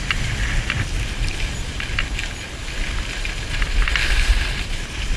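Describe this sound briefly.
Skis sliding and scraping over groomed snow.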